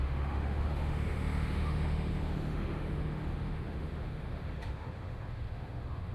Zhongxing St., Dayuan Dist. - in the traditional market area
Walking in the traditional market area, traffic sound